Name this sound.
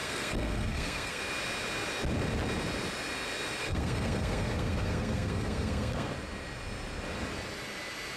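jet engine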